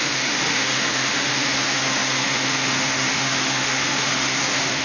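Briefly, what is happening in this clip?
Sawmill band saw cutting lengthwise through a teak log on the carriage: a loud, steady sawing noise over the machine's constant hum.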